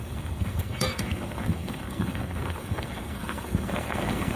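Watery potato and fritter curry bubbling at a boil in a pot, a steady crackly bubbling, with one sharp clink about a second in.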